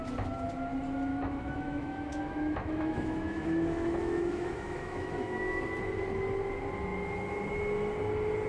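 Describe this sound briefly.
Seibu New 2000 series field-chopper electric train pulling away from a station, heard from inside a motor car: the traction motor whine climbs steadily in pitch as the train gathers speed, with several rising tones at once.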